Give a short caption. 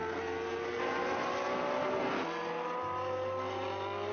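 Early-1980s Formula One cars with Ford-Cosworth V8 engines running hard on track. The engine note climbs through the revs and drops sharply at each upshift, several times over.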